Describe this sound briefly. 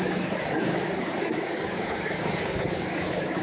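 Coffee-bean sieving machine switched on with a click of its push-button switch.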